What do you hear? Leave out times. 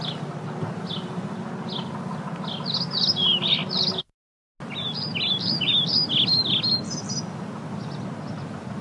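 Small birds chirping in quick bursts of high, falling notes, several times over a steady low background rumble.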